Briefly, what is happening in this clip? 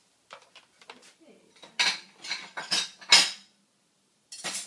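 Plastic toothbrush knocking and scraping against a plastic high-chair tray: a few light taps.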